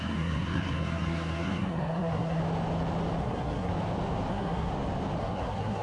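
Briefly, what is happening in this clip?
Kolb Firefly ultralight's engine and propeller running steadily in flight.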